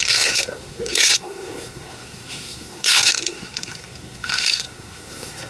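Handling noise from the beaded tree's plaster-coated stand being moved about and set down on a cloth: four short bursts of rustling and scraping, the third the loudest.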